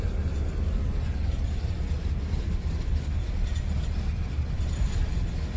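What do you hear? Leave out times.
Inside a Wabtec diesel locomotive's cab at speed: a steady, heavy low rumble of engine and wheels on rail.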